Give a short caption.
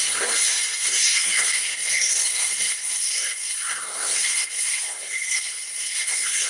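Manual chain hoist being hauled to lift a heavy unit: the chain rattles and the ratchet mechanism clicks irregularly.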